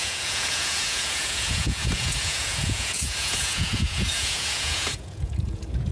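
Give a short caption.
A garden-hose spray of water hitting a bicycle's chain and chainring, washing off loose dirt.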